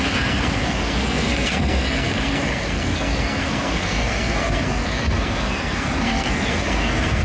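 Outdoor street ambience with road traffic, a car engine faintly heard at the start, over a low rumble on the microphone with a few brief knocks.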